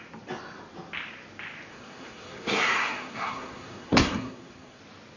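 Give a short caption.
Snooker balls clicking sharply as the cue ball strikes the pack of reds.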